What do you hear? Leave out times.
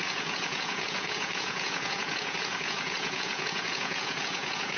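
Miniature multi-cylinder model internal-combustion engine running with a rapid, even mechanical clatter.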